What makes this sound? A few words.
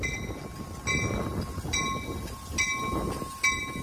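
train bell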